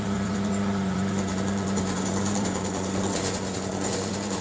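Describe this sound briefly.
Bench mill-drill running, its electric motor humming steadily while a cutter mills a flat spot into steel bar, with rough cutting noise over the hum that varies as the work is fed.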